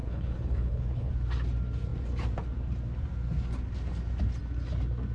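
Steady low drone of a long-range sportfishing boat's machinery, with scattered sharp clicks and knocks.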